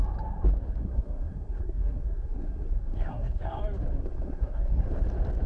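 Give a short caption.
Rally car engine revving hard, rising and falling through gear changes, heard from inside the cabin over a heavy rumble of tyres on loose gravel.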